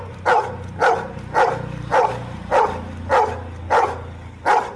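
Golden retriever barking in a steady series of short barks, about two a second, nine in all.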